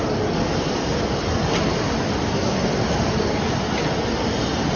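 Steady mechanical din of an automatic die cutting and creasing machine running in a busy exhibition hall, with faint ticks about every two seconds.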